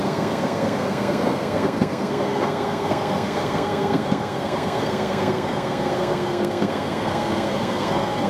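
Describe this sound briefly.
Electric commuter train running, heard from inside the car: a steady rumble of wheels on rail with a constant hum.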